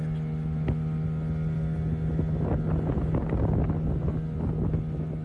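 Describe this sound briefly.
A motorboat engine runs at a steady, unchanging pitch, with wind buffeting the microphone and water rushing past the hull.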